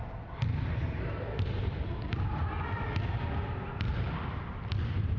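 Basketball being dribbled on a hardwood gym floor: sharp bounces a little under a second apart, six or so, over a murmur of voices in the hall.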